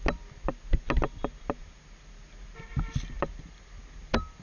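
About ten irregular sharp knocks and thumps of footsteps and camera handling as a person walks across a dry dirt bank; the loudest come about a second in and near the end.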